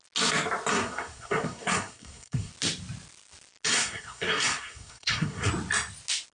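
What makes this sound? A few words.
plastic toy pieces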